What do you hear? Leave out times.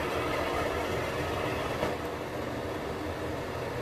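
Old Nutone ceiling exhaust fan running steadily on a cheap replacement motor: an even motor hum with air noise.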